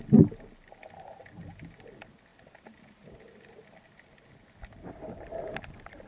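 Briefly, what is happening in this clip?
Underwater sound picked up by a diver's camera.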